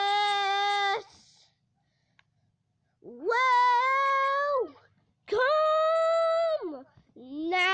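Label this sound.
child singing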